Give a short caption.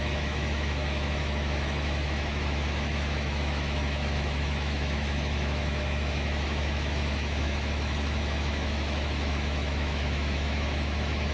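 Large vertical band sawmill running steadily while it cuts lengthwise through a big trembesi (rain tree) log: a constant low hum under an even hiss from the blade.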